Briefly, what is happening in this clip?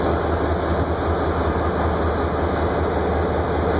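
Diesel-electric locomotives running at close range: HLCX GP38-2's non-turbocharged 16-cylinder EMD two-stroke engine and the coupled unit give a steady low drone, with wheel and rail noise as the consist shoves.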